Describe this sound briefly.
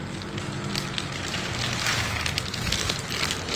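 Clear plastic bags of rice being handled, crinkling and rustling.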